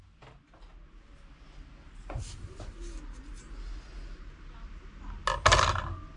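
A 160 mm SRAM Centerline steel disc brake rotor set down on a plastic kitchen scale: a quick clatter of clicks near the end, and the disc rings briefly after it. A softer knock comes about two seconds in.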